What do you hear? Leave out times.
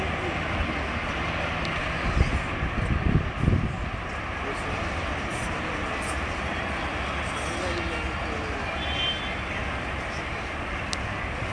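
Steady hum of distant city road traffic heard from high above.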